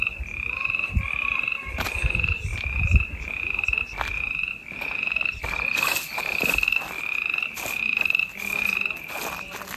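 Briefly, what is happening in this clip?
A small animal calls over and over.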